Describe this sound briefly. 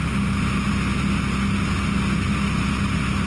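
Remos G-3/600 light-sport aircraft in cruise: its Rotax 912 engine and propeller drone steadily with a low hum, under a heavy rush of wind on the microphone.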